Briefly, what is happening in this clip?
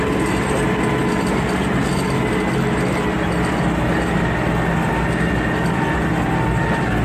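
MTZ-82 (Belarus) tractor's four-cylinder diesel engine running steadily under load while disking stubble, heard from inside the cab.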